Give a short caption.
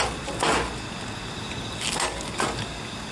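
Wood fire in a fire pit crackling, with several sharp pops and snaps as sparks burst from the burning logs.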